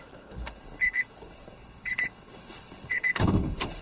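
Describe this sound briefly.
Nissan Leaf's in-cabin warning chime.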